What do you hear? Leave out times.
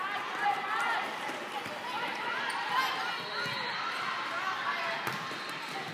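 Volleyball being played in a large sports hall: a steady mix of indistinct voices from players and spectators, with a few sharp thuds of the ball being struck during the rally.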